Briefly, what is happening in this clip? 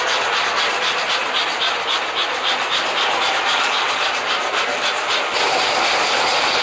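American Flyer S-gauge toy trains running on tinplate track.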